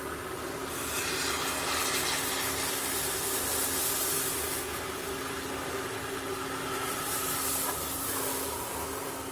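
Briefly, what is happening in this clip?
Liquid nitrogen hissing and boiling off as it is poured through a plastic funnel into the infrared microscope's detector dewar, to cool the detector.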